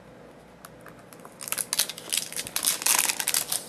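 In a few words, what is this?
packaging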